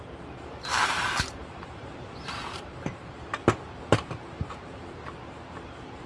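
Ryobi cordless impact driver run in two short bursts against a stuck screw, then a scatter of sharp metal clicks as the bit works at the screw heads. The screws are stripping rather than turning, which the owner puts down to epoxy or something like it on the threads.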